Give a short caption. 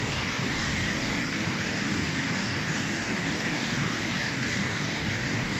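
Steady rushing of a small mountain stream, an even unbroken water noise.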